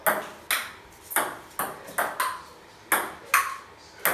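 A table tennis rally: a celluloid ping-pong ball ticking back and forth off paddles and a wooden dining-table top. There are about ten sharp clicks, roughly two a second.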